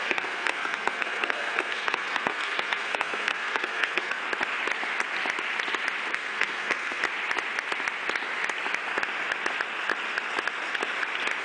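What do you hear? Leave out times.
Audience applauding steadily after a performance: a dense, unbroken wash of many hands clapping.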